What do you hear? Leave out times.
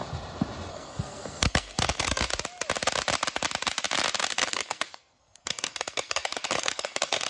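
TNT Magic Seashell ground fountain firework burning.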